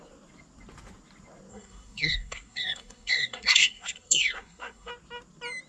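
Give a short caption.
Birds calling around a fruit-laden bird table.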